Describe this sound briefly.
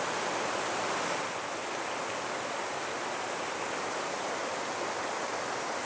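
Fast, swollen shallow river rushing over stones: a steady rush of water.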